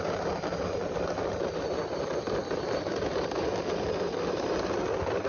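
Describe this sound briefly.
Plastic wheels of a hand-pushed toy car rolling over rough concrete and brick paving, a steady gritty rolling rattle.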